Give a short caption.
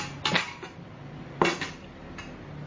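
Dishes being cleared.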